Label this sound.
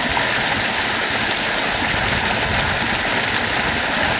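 pouring water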